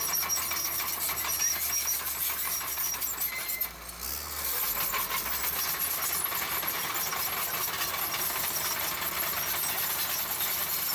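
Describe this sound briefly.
Bulldozer's diesel engine running steadily at work.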